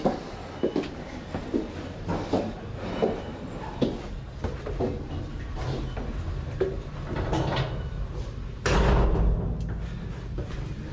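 Footsteps on a tiled floor, about one step every three-quarters of a second, over a low steady rumble, with a louder thud about eight and a half seconds in.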